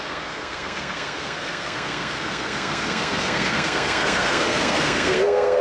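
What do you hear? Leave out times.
A double-headed steam train, NSW C32 class 3237 and D59 class 5917, approaches and runs through a station at speed.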